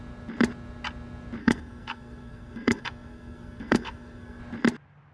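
Ticking like a clock: a loud tick and a softer tock about once a second, over a steady hum. It all cuts off suddenly about four and a half seconds in.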